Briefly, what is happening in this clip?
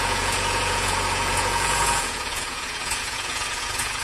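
Diesel engines of a farm tractor and a JCB backhoe loader running at a steady idle, a low even hum.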